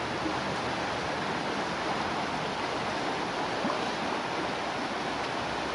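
Fast, muddy river rushing steadily over rocks: an even wash of water noise.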